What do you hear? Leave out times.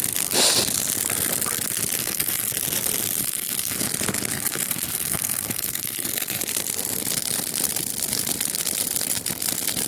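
Open fire of dry twigs and brush crackling with a steady patter of small pops.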